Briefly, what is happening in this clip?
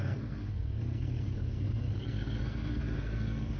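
Can-Am ATV engine running steadily under way, a continuous low drone.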